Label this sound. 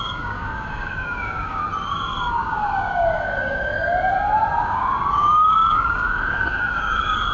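siren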